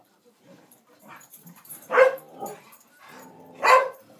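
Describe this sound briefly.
A dog barking in play.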